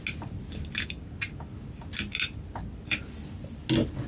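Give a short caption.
Hands working on a Triumph T140 Bonneville's clutch assembly: scattered light clicks and taps.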